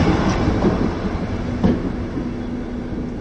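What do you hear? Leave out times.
Class 73 electro-diesel locomotive running on its diesel engine, approaching, passing close by and drawing away.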